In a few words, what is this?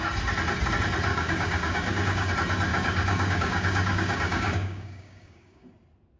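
truck engine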